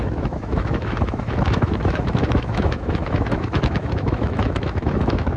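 Wind rushing and buffeting on the phone microphone of a Mazda Miata driving with its top down on a wet road, a loud, unbroken rush with many small crackles through it, over the low rumble of the moving car.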